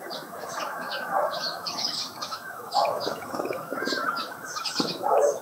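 Small birds chirping around a garden feeder: a busy scatter of short, high chirps, with a few lower calls mixed in.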